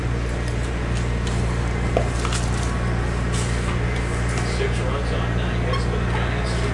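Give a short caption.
Thin plastic wrap being peeled off a hard plastic trading-card case.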